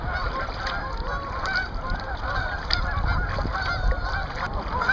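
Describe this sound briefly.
A large flock of geese honking continuously, many calls overlapping.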